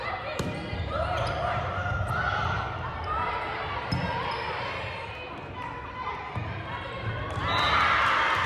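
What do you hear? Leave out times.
Volleyball rally in a gym hall: players calling and shouting, with sharp smacks of the ball being struck and hitting the floor, echoing.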